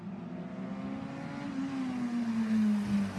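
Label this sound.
race car engine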